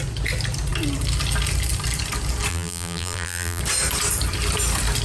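Eggs sizzling in hot oil in a frying pan, a steady crackle with scattered small pops, over a low steady hum.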